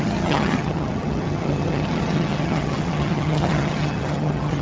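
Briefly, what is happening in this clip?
Waterside ambience: wind and lapping water swelling and easing over a steady low machine hum.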